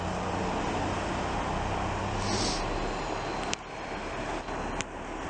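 Heavy diesel engines of a snowblower and dump trucks running steadily during street snow removal, a low drone under a dense rumble. A short hiss of air comes about two seconds in.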